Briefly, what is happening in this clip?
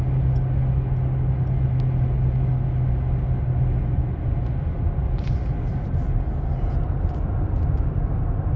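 Cabin noise of a Chevy Colorado pickup cruising at highway speed while towing a car: steady low engine and road rumble.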